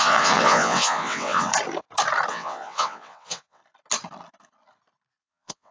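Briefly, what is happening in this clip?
Two Beyblade Burst tops, Wonder Valtryek and Spiral Treptune, spinning and scraping against each other and the plastic stadium floor.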